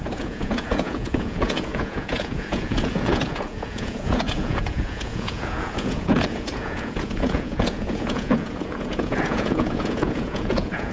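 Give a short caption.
Trek Slash full-suspension mountain bike descending a rough dirt trail: Bontrager Kryptotal tyres rolling and crunching over dirt and loose stones, with a continuous rumble and frequent knocks and clatter from the bike over bumps.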